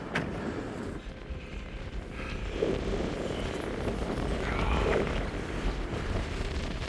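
Strong wind buffeting the camera microphone, a low rumbling rush that gusts louder from about two and a half seconds in.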